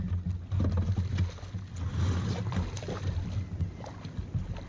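Outboard motor idling with a low steady hum, under wind buffeting the microphone and scattered knocks and splashes.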